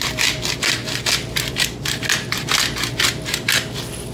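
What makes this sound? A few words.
spice shaker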